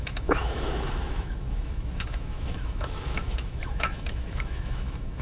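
Sparse, irregular metallic clicks and ticks of a hand tool loosening a bolt on a Honda CG 125 engine's cylinder head, with a brief scraping hiss about half a second in.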